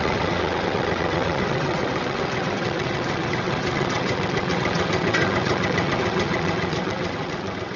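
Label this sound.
engine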